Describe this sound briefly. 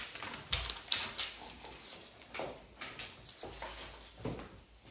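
Scattered light knocks and rustles, about half a dozen, from a person moving about close to the microphone and handling sheets of paper.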